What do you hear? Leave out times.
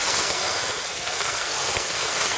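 Steady rushing noise of skiing downhill: wind buffeting the microphone over the hiss of skis sliding on packed snow.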